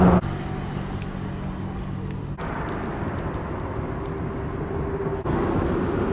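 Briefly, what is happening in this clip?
A steady machine-like hum with a few held low pitches, changing abruptly several times.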